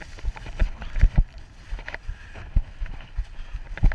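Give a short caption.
Mountain bike ridden fast down a rough dirt trail: frequent irregular knocks and rattles as it hits bumps, over a steady rush of tyre and wind noise.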